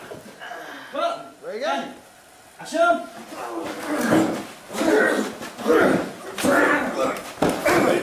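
Men's wordless grunts, strained cries and shouts while grappling in a fight scene, coming in short loud bursts about once a second in the second half.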